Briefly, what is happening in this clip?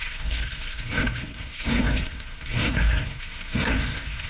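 Chicken drumsticks and thighs sizzling steadily in a stainless steel pan with no oil, browning in their own rendering fat.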